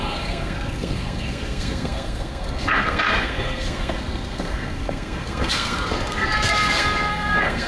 Ln., Sec., Keelung Rd., Da’an Dist. - In the university
In the university
22 February 2016, ~11:00